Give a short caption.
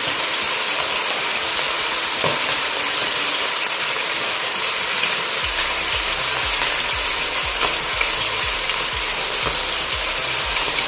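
Chunks of meat sizzling in hot oil in a stainless steel pot as they brown.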